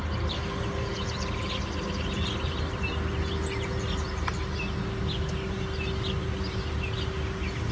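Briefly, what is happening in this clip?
Outdoor ambience: small birds chirping in short, high, scattered calls over a low steady rumble.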